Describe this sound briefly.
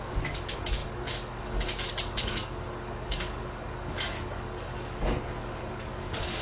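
Large 96-inch latex balloon rubbing and squeaking in short, scattered bursts as a person climbs onto it and shifts his weight, with a few clicks, over a steady low hum.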